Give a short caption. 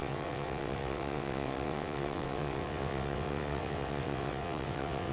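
Steady engine and tyre rumble heard inside a car's cabin while driving.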